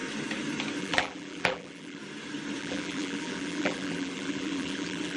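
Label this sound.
water tap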